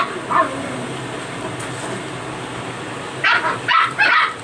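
A dog barking in short, sharp yaps: two at the start, then a quick run of four yaps from about three and a half seconds in.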